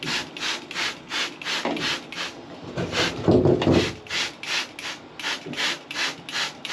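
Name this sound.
plant cleaning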